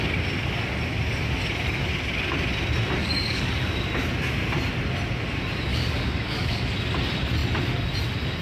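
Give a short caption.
A container freight train's flat wagons rolling past on the adjacent track, giving a loud, steady rumble and clatter of steel wheels on the rails.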